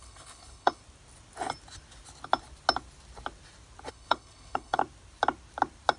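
Eaton M90 supercharger rotor waggled back and forth by hand in its housing, giving a string of small irregular clicks, about two or three a second. The clicking comes from play in the rotor, which the owner suspects is a bit loose and a sign the needle bearings may need rebuilding.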